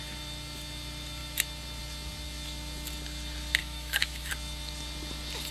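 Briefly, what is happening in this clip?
Steady electrical mains hum, with a few faint light clicks as paper masks are lifted off the card with a small metal spatula.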